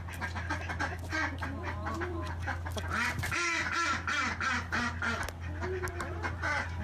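Hens clucking and calling as they come out through the coop's pop door, a string of short calls that is loudest a little past halfway.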